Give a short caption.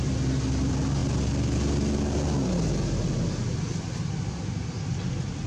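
Engine of a motor vehicle passing close by.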